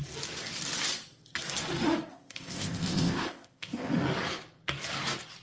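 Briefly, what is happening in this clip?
Hands laying the clear plastic protective film back over a diamond-painting canvas and smoothing it down.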